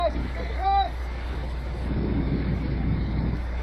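Two short, high-pitched shouts about a second apart, each rising and falling in pitch, from players or spectators on the field. A low wind rumble and faint distant voices run underneath.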